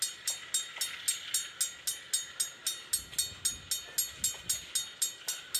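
Level crossing alarm bell ringing rapidly, about five strokes a second, as a long freight train of container wagons rolls past. The low rumble of the wagons' wheels grows louder about halfway through.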